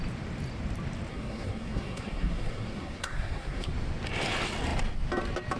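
Wind rumbling and hissing on the microphone, with a few sharp clicks and a louder rustling stretch about four seconds in as things are handled in the car's open doorway.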